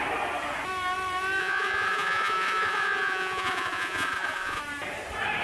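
Police car siren sounding one long wail that rises slowly, then falls away and cuts off abruptly, between bursts of noisy commotion.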